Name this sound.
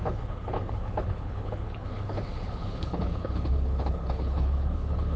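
car engine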